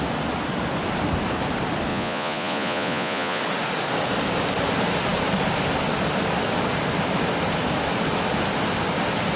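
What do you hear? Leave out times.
Creek water pouring over a low concrete weir and rushing through the foaming rapids below: a steady, even rush of whitewater.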